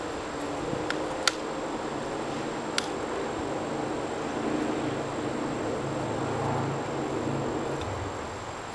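Steady outdoor background with insects buzzing, and two sharp clicks about a second and a half apart near the start as a BB gun is worked by hand.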